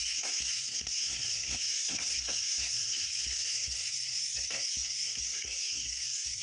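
Chopped onion, curry leaves and garlic sizzling in hot oil in a nonstick frying pan, with a steady hiss. A wooden spatula stirs them, scraping and knocking against the pan.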